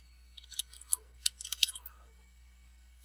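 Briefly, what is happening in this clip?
Computer keyboard typing a command: a run of faint, irregular keystroke clicks.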